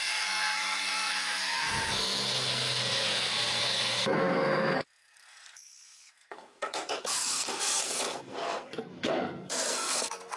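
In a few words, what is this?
power tool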